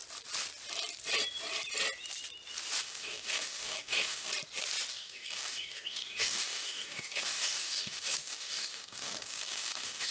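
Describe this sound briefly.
Hand work on green logs.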